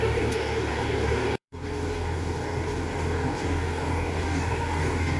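Tracked rice combine harvester's engine running steadily. The sound cuts out for an instant about one and a half seconds in, then a harvester's engine goes on at a slightly different pitch as it drives along on its tracks.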